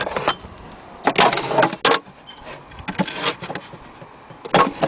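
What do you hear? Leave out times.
Handling noise from an antique sewing machine's wooden case: irregular knocks, scrapes and rattles in short bursts and sharp clicks as the case and its drawer are opened and moved about.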